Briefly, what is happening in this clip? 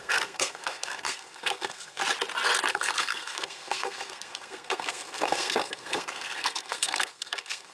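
Cardboard toy box and the plastic packaging inside it being handled and worked open: scraping, crinkling and sharp clicks and knocks.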